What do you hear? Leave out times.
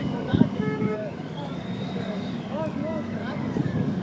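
Ambulances in convoy driving past in road traffic, sounding their horns in short toots several times.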